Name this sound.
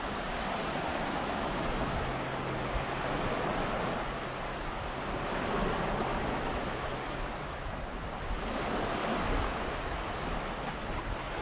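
sea waves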